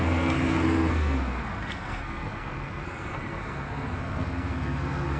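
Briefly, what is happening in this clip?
Road traffic.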